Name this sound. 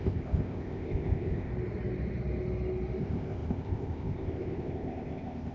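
train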